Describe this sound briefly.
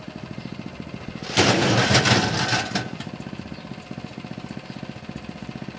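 A small engine running steadily with a fast, even pulse.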